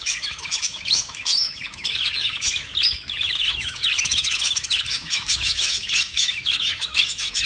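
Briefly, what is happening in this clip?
A flock of budgerigars chattering without pause, with many high calls overlapping.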